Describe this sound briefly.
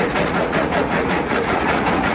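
Small jaw stone crusher running, a steady dense clatter of stone being crushed and rattling down the screen below it, full of sharp clicks and knocks.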